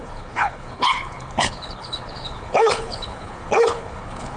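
Dog barking: five sharp barks, unevenly spaced, over a little under four seconds.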